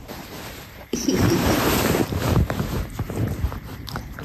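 Bedsheets rustling and soft handling noises as a small dog is petted in bed and nuzzles its owner's hand, starting abruptly about a second in.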